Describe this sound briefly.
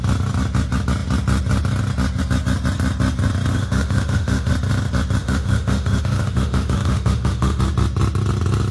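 Rotary-engined Datsun running with a steady, rapid pulsing exhaust note.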